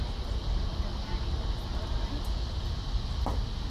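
Steady low rumble and hiss of ballpark background noise with a faint high steady tone, broken by one sharp knock about three and a half seconds in.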